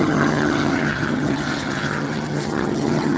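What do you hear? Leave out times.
Several off-road racing motorcycles running flat out on a sand track, their engines droning together at different pitches that rise and fall as the riders take the bend and accelerate away.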